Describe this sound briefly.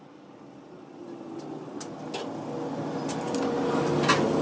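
Metal clinks and knocks of a chuck key and a steel wheel hub being fitted into a lathe chuck, over a steady machine hum.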